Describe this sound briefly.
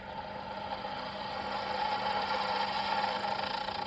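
Proxxon PD 250/E mini lathe running with a steady motor hum.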